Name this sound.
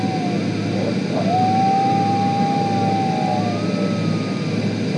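canine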